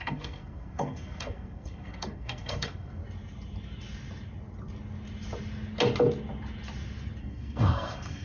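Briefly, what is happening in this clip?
Light clicks and taps of parts and hand tools being handled on a motorcycle during an oil cooler fan installation.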